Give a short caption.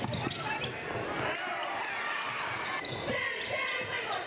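Live high school basketball game sounds in a large gym: the ball bouncing on the hardwood court amid crowd voices and shouts, echoing in the hall.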